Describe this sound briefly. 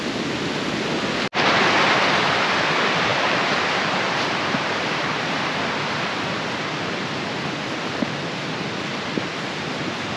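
Steady rushing of water.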